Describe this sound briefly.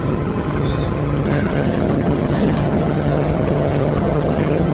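Steady road rumble heard inside a moving vehicle, with faint voices in the background.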